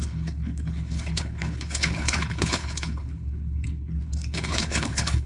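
Crunching of a crisp being chewed: irregular clusters of crackly clicks, over a low steady hum.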